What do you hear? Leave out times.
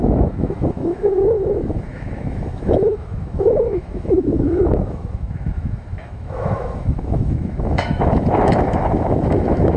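Wind buffeting a head-mounted camera's microphone high on a steel lattice tower, a dense rushing noise.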